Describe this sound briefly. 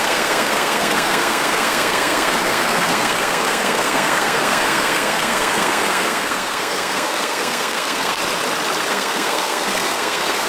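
Shallow rocky brook running over stones.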